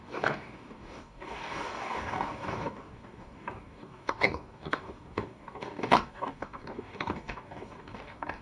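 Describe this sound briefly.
Hands handling the kayak's fittings and the transducer cable.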